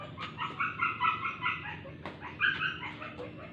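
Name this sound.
bird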